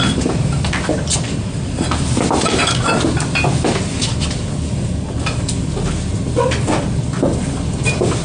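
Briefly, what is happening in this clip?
Scattered light clinks and knocks of small containers being picked up and handed over from a table, over a steady low room hum.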